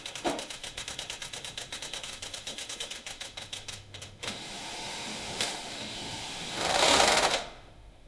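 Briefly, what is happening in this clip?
Power-tool work on a wooden boat hull: a rapid, evenly repeating rattling hammer tool in two long stretches, with three sharp knocks between them.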